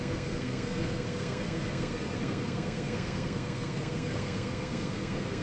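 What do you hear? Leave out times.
John Deere combine harvester running steadily while cutting soybeans, heard from inside the cab as a constant low drone.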